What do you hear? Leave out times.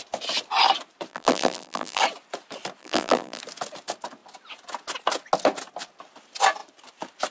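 Irregular knocks and thumps from a fiberglass boat deck being set down onto resin-coated plywood and weighted with concrete pavers.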